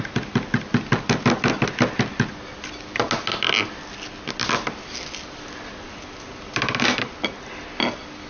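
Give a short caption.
Fingers squeezing and kneading cornstarch-and-water oobleck.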